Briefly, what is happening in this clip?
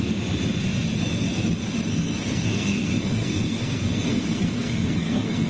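Cable-hauled funicular car running downhill on its rails: a steady low rumble of the ride, with a thin steady high whine above it.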